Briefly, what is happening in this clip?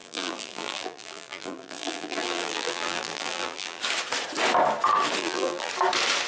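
Masking tape being peeled off the wooden guitar body, with its paper cover coming away.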